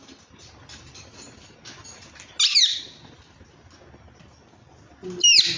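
Caged parakeets giving two short, loud, harsh squawks about two and a half seconds apart, each a quick run of gliding notes, with faint clicking and rustling between them.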